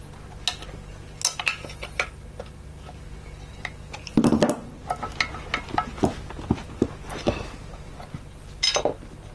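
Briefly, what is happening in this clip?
Metal parts clinking and knocking against the cast-iron body of an engineer's vice as they are handled and fitted, in scattered single knocks.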